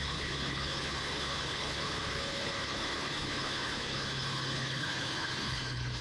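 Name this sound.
motorcycle engine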